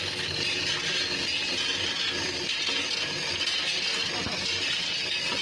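Hoist chain rattling and clinking with rubbing knocks as a heavy speaker cabinet is lowered on a hand chain hoist, over a steady hiss of background noise.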